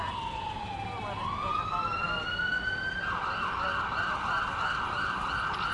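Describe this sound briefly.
Emergency-vehicle siren wailing in slow rises and falls.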